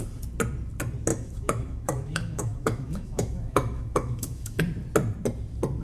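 A run of sharp percussive clicks in a loose rhythm, about three to four a second.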